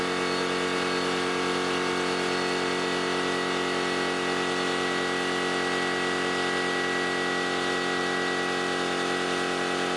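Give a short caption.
A faint steady hiss, fitting the gas torch flame.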